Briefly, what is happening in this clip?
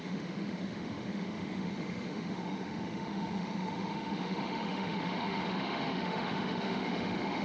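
Electric passenger trains at a station: the steady rumble of a train on the track.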